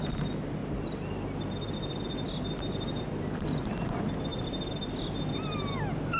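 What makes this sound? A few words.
kea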